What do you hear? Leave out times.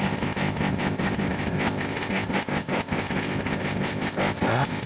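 Modified muscle-car engines and a Mazda rotary engine idling and revving as cars roll slowly past one after another.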